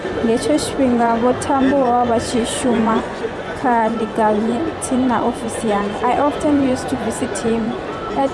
Park Station, Johannesburg, South Africa - The struggle is my life...
For these recordings, I asked people in the inner city of Johannesburg, Park Station and Alexandra Township to read sentences from Nelson Mandela’s biography ‘Long Walk to Freedom’ (the abridged edition!) but translated on the spot into their own mother-tongues...
These are just a few clippings from the original recordings for what became the radio piece LONG WALK abridged.
and these clippings of previously unreleased footage from the original recordings made on a borrowed mini-disc-recorder in Park Station Johannesburg…
LONG WALK abridged first broadcast across the Radia-Network of independent stations in January and February 2007.